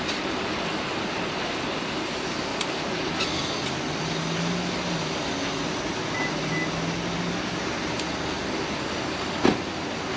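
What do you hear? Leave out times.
Gasoline running from a pump nozzle into a plastic gas can in a steady rushing flow.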